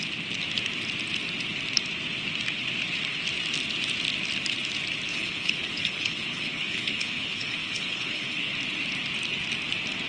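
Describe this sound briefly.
Freezing rain falling steadily: a dense hiss with many small sharp ticks of individual drops striking.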